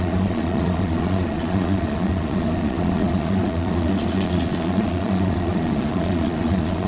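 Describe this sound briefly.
Steady hum and rumble of running industrial laundry machinery.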